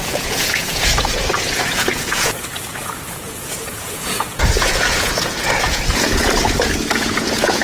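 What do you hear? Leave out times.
Raw chicken pieces being hand-mixed in a thick yogurt marinade in a large metal pot.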